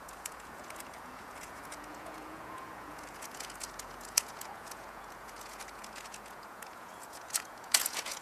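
A quiet steady background with scattered faint clicks and crinkles of a clear plastic bag and small objects being handled. The clicks are sharpest in a cluster near the end.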